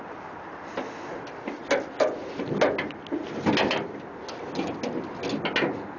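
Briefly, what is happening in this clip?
Metal clunks and knocks of the truck's steel hood being unlatched and raised.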